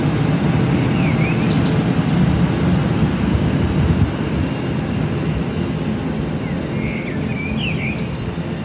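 Northern Class 331 electric multiple unit running out of the platform: a steady low rumble of wheels and traction gear that eases down about halfway through. Birds chirp over it now and then.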